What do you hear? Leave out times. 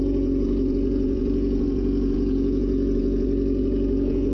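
Stunt motorcycle engine idling steadily while it warms up in the cold, with no revving. A few faint, short, higher sounds come over it.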